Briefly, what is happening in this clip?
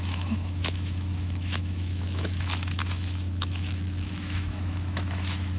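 Dill stems snapping and tearing as they are picked by hand, with light crunching of sandy soil underfoot.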